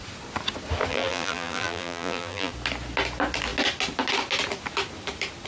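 Thin clear plastic case clicking and tapping in quick, irregular light knocks as a cat paws at it and pushes into it, with one sharper click about half a second in.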